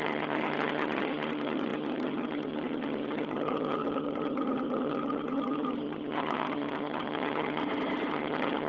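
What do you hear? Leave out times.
Engine of a heavy grain-hauling farm vehicle running steadily under way. Its note shifts a few times.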